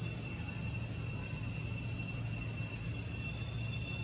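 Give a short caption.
Forest insects droning.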